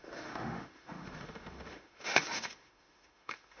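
Rustling and scraping handling noise as a handheld camera is moved around and brushes against the car's interior, loudest in a short scrape about two and a half seconds in, then a few faint clicks.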